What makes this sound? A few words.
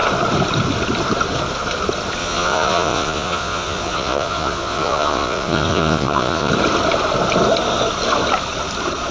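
scuba bubbles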